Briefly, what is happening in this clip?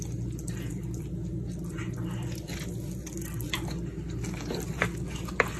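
Metal tongs and a fork pulling apart a tender braised pot roast in its juices: soft wet squishing with scattered light clicks.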